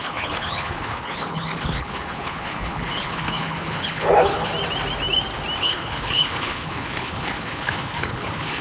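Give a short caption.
Birds chirping and calling over a faint steady background hum.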